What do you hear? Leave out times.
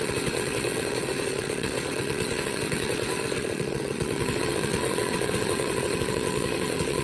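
Stihl MS381 two-stroke chainsaw ripping a hardwood log lengthwise, its engine running rough and heavily loaded in the cut.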